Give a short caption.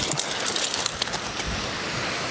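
Steady wind buffeting the microphone, with rustling and crunching as a loaded bicycle is pushed on foot through tall grass.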